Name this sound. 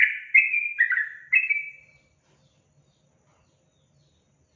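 bulbul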